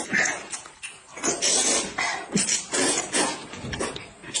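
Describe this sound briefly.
A man slurping mouthfuls of noodles and sipping from a bowl, a string of short wet slurps and chewing sounds.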